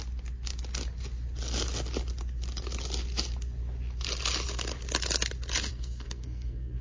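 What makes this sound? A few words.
plastic packaging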